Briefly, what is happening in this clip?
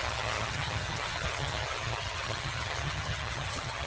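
Rainwater runoff stream rushing over a stony dirt track, a steady watery rush, with wind buffeting the microphone in irregular low rumbles.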